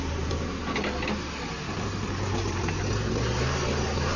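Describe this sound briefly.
JCB 3DX backhoe loader's diesel engine running under working load, its sound falling and swelling as the loader lifts and the machine moves.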